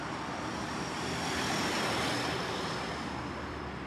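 Road traffic noise: a steady rush of passing vehicles that swells as one goes by about two seconds in, with a thin high whine held throughout.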